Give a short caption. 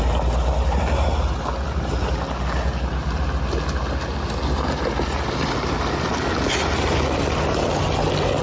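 Jeep driving a dirt trail.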